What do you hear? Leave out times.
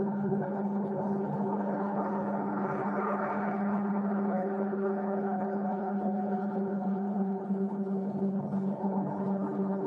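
A portable gong keeps up a dense, steady wash of many ringing overtones, with no single strike standing out.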